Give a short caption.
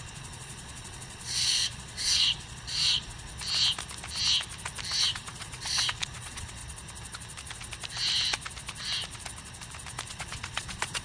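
Summer countryside ambience: a steady, very high insect drone, with a bird giving short repeated calls in groups of two to seven.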